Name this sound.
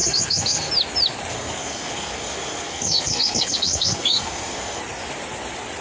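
white-eye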